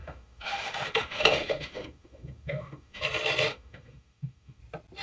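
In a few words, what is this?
threads in wood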